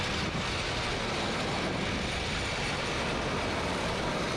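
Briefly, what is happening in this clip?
Go-kart engine running at racing speed, heard from on board the kart, a steady dense drone whose pitch rises and falls gently as the driver accelerates and lifts through corners.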